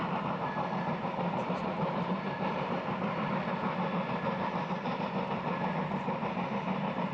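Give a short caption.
BR 50 two-cylinder 2-10-0 steam locomotive working steadily with its train, a loud, even, unbroken running sound with no pauses.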